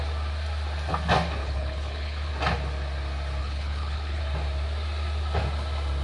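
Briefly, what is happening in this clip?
Crawler excavator's diesel engine running steadily with a deep hum as it clears brush and trees. Several sharp cracks and knocks break through now and then.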